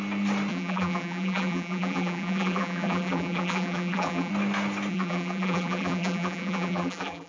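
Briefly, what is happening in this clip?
Samsung Ecobubble front-load washing machine with its drum turning in a wash: a steady motor hum under the swish and knocking of wet clothes tumbling inside.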